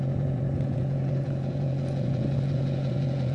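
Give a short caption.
An engine runs steadily with a low hum throughout.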